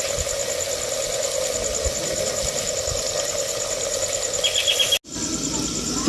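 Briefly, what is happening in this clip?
Steady outdoor background with an insect chirping in a fast, even high pulse. After a cut, louder clicks and knocks of cooking around a clay handi of mutton on a wood fire.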